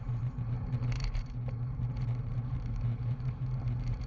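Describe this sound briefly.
Steady low wind buffeting and road rumble on a bicycle-mounted camera's microphone while riding at speed in a bunch of racing cyclists, with a few sharp clicks.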